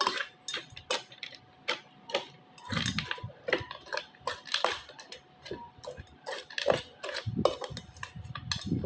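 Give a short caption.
Metal spoon clinking and scraping against a stainless steel bowl as dry kibble and moist food are stirred together, in irregular strokes with short pauses.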